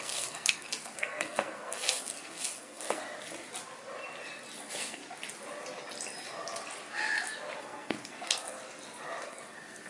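Fingers squishing and kneading rice with mashed greens on a stainless steel plate, mixed with wet chewing and lip-smacking, heard as a steady run of sharp wet clicks and squelches.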